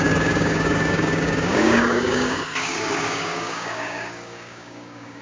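Small-tire drag car at full throttle, its engine note climbing about one and a half seconds in with a high whine rising slowly above it, then fading away as the car pulls off down the track.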